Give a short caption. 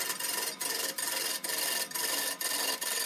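A hand-held turning tool cutting into a large log spinning on a wood lathe: a continuous rough scraping of wood being turned, broken by a few brief gaps.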